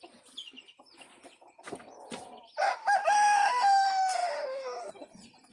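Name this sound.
rooster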